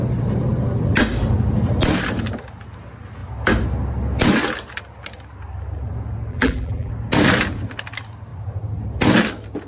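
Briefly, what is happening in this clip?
Hammer blows on a steel rod used as a punch, driving a U-joint cap out of a Polaris RZR 800 driveshaft yoke held in a vise.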